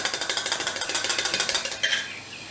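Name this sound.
rattle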